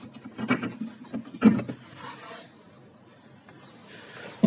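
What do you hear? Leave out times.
Scattered scraping, rubbing and knocking of wooden pieces being handled and repositioned on a wooden drill jig.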